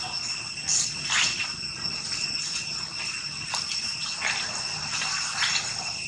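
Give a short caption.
Steady high-pitched insect chorus, several shrill tones held throughout.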